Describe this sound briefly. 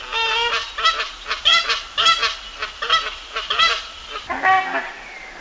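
Geese honking off and on.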